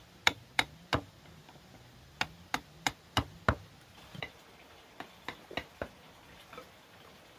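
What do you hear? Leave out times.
Hammer striking a chisel cutting into a wooden board.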